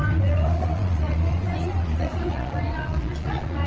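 Indistinct conversation from several people at nearby café tables, over a steady low rumble.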